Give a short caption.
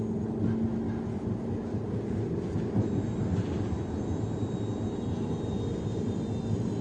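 Siemens Combino Plus low-floor tram running, a steady rumble of wheels on rail with a low hum that swells and fades several times and faint high motor whine shifting in pitch.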